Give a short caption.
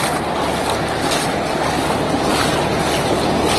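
Steady rushing noise of wind and floodwater on the phone's microphone, with a faint low hum beneath.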